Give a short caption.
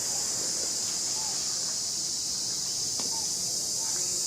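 Forest insect chorus.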